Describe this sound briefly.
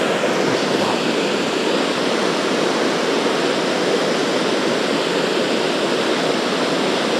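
Steady rushing of flowing water, even and unbroken.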